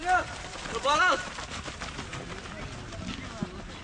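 Footsteps of a group of runners on dry dirt ground as they sprint away from a standing start, with two short shouts in the first second and a half, over a low rumble.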